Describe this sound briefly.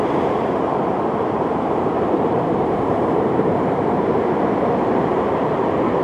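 Ocean surf breaking and washing up on a sandy beach, a steady rush that slowly swells and eases, with a few brief brighter surges as waves break.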